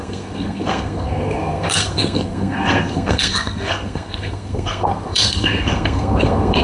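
A person chewing a bite of pljeskavica in bread with the mouth closed, quiet and close up, with a few sharp clicks about one and a half, three and a half and five and a half seconds in.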